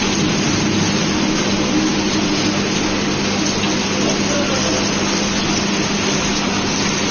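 Steady rushing hiss with a low hum under it, with no clear knocks or clatter: kitchen background from a gas stove burning at medium flame under a pan.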